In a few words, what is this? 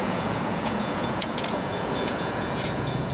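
motorcycle engine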